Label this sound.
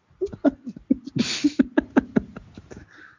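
laughter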